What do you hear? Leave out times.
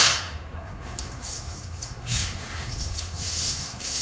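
Window-screen mesh rustling and crackling in irregular bursts as it is handled and spread over a screen frame on a concrete floor.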